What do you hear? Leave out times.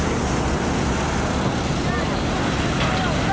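A pack of small dirt-track race cars running laps on the oval, their engines together making a loud, steady drone.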